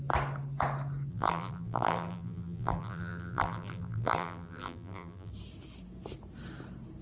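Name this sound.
pop-it toy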